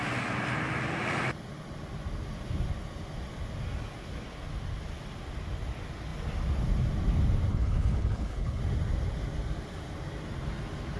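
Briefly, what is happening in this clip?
Saab 340B's GE CT7 turboprop engines running on the ground: a loud, steady engine noise with a pitched hum that wobbles up and down.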